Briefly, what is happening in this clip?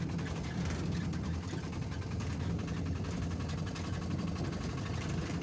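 Car engine running with road rumble, heard from inside the cabin while the car is driven: a steady low hum.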